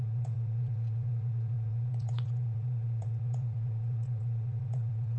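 A few soft, irregularly spaced computer-mouse clicks over a steady low hum.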